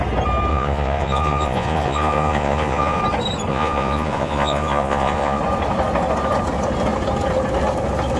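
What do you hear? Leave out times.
Bulldozer's diesel engine running steadily.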